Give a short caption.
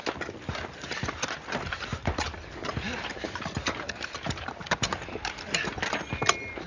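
Horse hooves clopping irregularly on hard ground.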